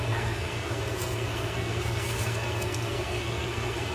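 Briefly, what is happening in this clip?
Steady low background hum, with a few faint light clicks of small metal reel parts being fitted together by hand.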